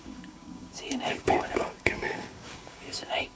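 A man whispering a few words in two short spells, with one sharp click about two seconds in.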